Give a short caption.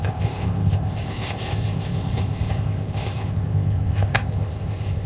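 Steady low rumble of wind on the microphone, with two small sharp clicks and a brief stretch of soft rustling as the angler handles his gear.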